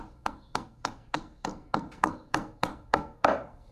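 Hammer striking a nail at a wall in quick, even blows, about three a second, each with a short ring; the last blow near the end is the hardest.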